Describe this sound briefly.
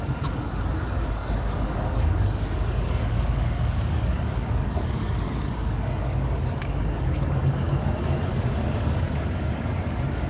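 Steady low rumble of car engines running, with a few faint clicks.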